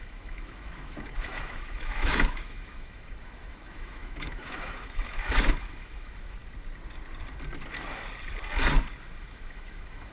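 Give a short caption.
Two-person rowing shell under way at a slow, steady stroke rate.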